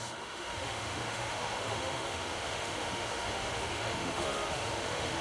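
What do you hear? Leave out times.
Electric railcar of the Bad Gleichenberg – Feldbach line approaching slowly along the track, a steady, even running noise.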